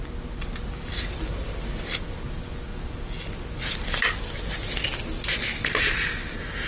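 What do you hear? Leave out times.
Handling noises from a DJI OM 5 smartphone gimbal in gloved hands.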